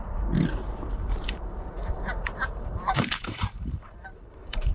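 Canada geese honking, then a single 12-gauge shotgun shot about three seconds in, with more honking right after it.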